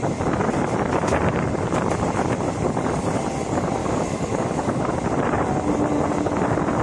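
Steady running noise of a MEMU local train at speed: wheels on the rails and the coach body clattering, heard at an open door, with wind buffeting the microphone.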